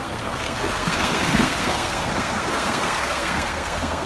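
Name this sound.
sea waves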